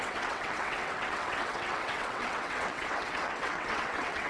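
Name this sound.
audience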